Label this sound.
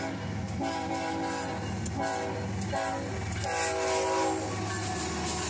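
freight train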